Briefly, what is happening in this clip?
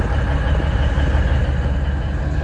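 Diesel locomotive engine running steadily with a low hum, heard from inside the cab.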